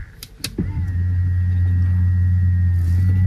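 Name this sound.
mirror motor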